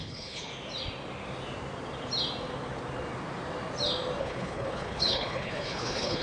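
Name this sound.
bird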